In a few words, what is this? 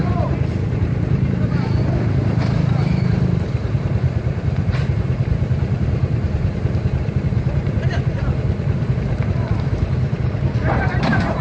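truck engine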